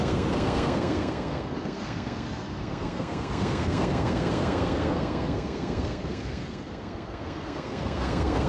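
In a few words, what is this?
sea waves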